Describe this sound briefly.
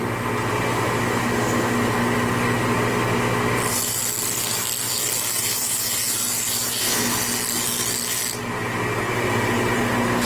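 An electric grinding wheel running while the red, textured covering of a sword scabbard is held against it, rasping in long stretches with brief breaks when the piece is lifted off.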